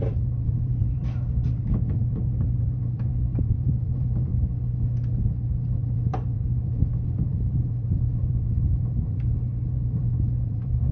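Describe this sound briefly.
Steady low machine hum.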